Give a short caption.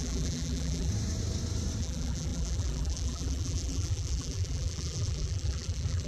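Freight train led by two CSX diesel locomotives approaching and passing.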